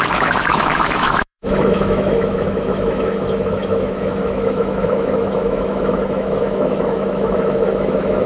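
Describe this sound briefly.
Thick curry goat bubbling and spluttering in a pan on the stove, a dense crackling hiss.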